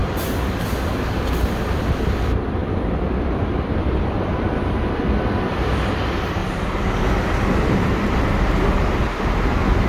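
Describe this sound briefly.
Buses' diesel engines running and moving through a busy bus terminal as a steady low rumble.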